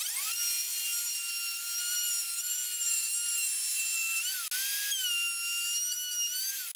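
Electric plunge router fitted with a flat straight grooving bit, cutting a rebate along a pine pallet board. It gives a high-pitched whine that spins up at the start, then holds steady, dipping briefly in pitch a few times as the bit takes load in the wood.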